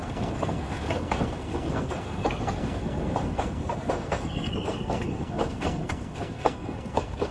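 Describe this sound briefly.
Passenger train coaches running at speed, heard close from the moving train, with a steady rumble and a rapid clatter of wheels over the rail joints.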